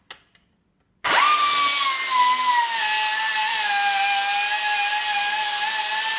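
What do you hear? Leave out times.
Handheld power sander grinding the plasma-cut edge of a steel spoke held in a vise.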